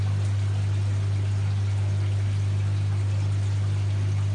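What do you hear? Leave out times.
Aquarium air stone bubbling and water trickling over a steady low hum, with a few faint scattered ticks.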